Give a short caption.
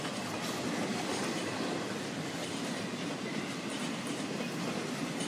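Intermodal freight cars of a Florida East Coast Railway train rolling past close by: the steady rumble of steel wheels on rail, with scattered clicks over the rail joints.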